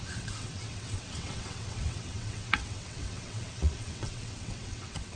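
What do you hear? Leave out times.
Kitchen knife slicing raw red meat on a wooden cutting board.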